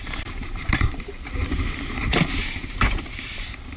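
Low steady rumble of wind and water around an anchored jet ski, broken by three sharp knocks about one, two and a half and three seconds in, the last the loudest.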